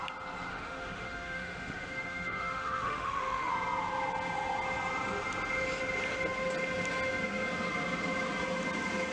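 TrainOSE class 120 electric locomotive passing slowly at close range, with a steady electric whine over the rumble of the running gear. A siren wails slowly up and down twice in the background.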